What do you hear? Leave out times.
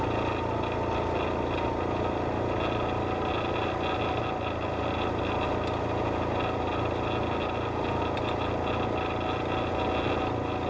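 Engine of an off-road vehicle running steadily as it drives along a dirt track, with a constant, even note.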